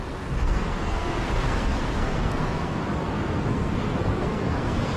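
Steady wash of surf breaking on the beach, with wind buffeting the microphone as a low rumble from about half a second in.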